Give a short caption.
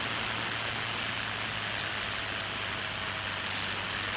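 A radio-controlled model airplane's motor running in flight, picked up by a camera on board the plane: a loud, steady drone mixed with wind rush, its pitch slowly wavering up and down.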